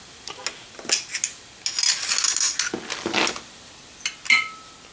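Metal pushrods clinking and rattling against one another and the metal workbench as they are picked up and handled, with a sharp metallic tick about four and a half seconds in that rings briefly.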